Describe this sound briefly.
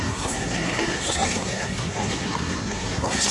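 Steady outdoor noise with a low rumble, and a few light clicks and knocks as a hand works a spinning reel's handle.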